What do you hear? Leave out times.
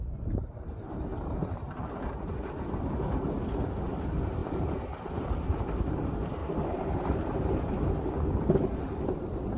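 Ford Super Duty plow truck driving while plowing snow: a steady low engine and road rumble heard inside the cab.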